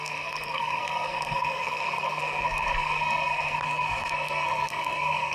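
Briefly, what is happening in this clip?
Underwater sound on a scuba dive, heard through a camera's housing.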